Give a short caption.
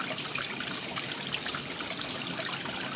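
Small stone garden waterfall trickling and splashing steadily into a pond.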